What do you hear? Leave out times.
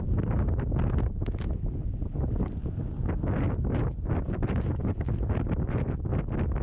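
Wind buffeting the microphone of a camera moving fast down a ski slope: a loud, steady low rumble, broken by many short scraping hisses of snow under the rider.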